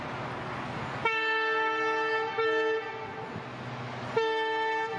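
WDP-4D diesel locomotive sounding its multi-tone horn twice: a long blast of nearly two seconds starting about a second in, then a shorter blast of about a second near the end. A steady rumble of the approaching train runs beneath.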